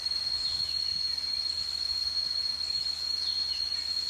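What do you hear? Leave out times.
Cicadas droning in one unbroken high-pitched shrill.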